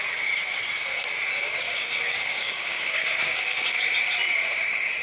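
Steady insect chorus of paddy-field crickets or cicadas, two shrill high buzzing tones held without a break. There is a faint click about a second in and a brief louder noise at the very end.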